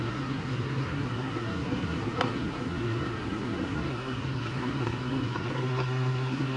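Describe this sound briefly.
Water from a garden hose running into a plastic jug, over a steady low drone.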